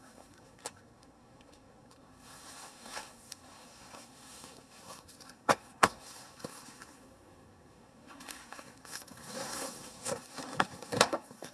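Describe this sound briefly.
Steel spare-tire tool rods clinking and ringing as they are pulled apart and handled.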